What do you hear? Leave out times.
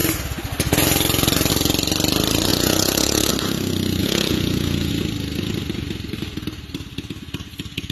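Small single-cylinder Predator minibike engine with a GoPowerSports Stage 2 kit and a damaged exhaust, running a little rough.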